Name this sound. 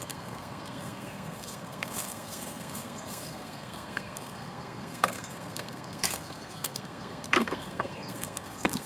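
breaking sticks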